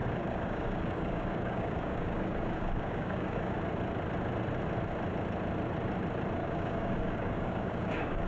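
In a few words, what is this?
car engine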